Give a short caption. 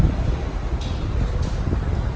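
Low rumble and thumps of handling noise on a handheld camera's microphone as it is carried and panned.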